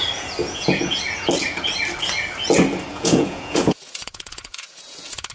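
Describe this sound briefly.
A screwdriver prying copper windings out of a compressor motor's steel stator: metal scraping with many sharp clicks.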